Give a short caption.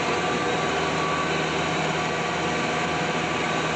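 Kubota DC-108X combine harvester's diesel engine and machinery running steadily, heard from the operator's position: a constant drone with steady whining tones over it.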